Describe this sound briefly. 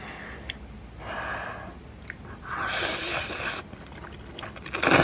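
A person eating instant jajang noodles, chewing in several short noisy bursts.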